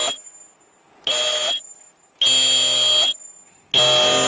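A 20 kHz ultrasonic welder's horn switched on four times in short bursts, each a loud, steady, high-pitched screech of several tones that starts and cuts off sharply, as the newly installed horn is test-run.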